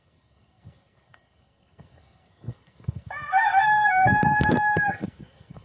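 A rooster crowing once, a call of about two seconds that rises and then holds its pitch near its end. A faint high chirp repeats about once a second throughout.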